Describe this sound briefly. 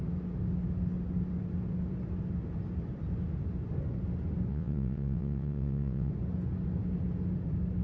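Steady cabin noise inside a Boeing 787-9 jet airliner: engine and airflow rush with a constant low drone that holds an even level.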